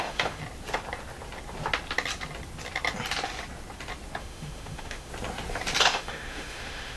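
A hand screwdriver turning a small screw down into the plastic tail mount of an RC airplane: faint, irregular clicks and ticks, with one louder click about five and a half seconds in.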